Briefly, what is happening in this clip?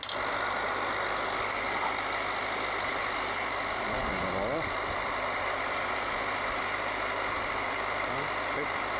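Riello-type oil burner of a diesel space heater starting up: a few sharp clicks.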